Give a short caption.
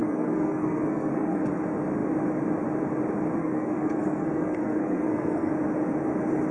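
Airbus A320 cabin noise on the ground before takeoff: an even hum of the engines and air conditioning, with a constant low drone, holding steady throughout.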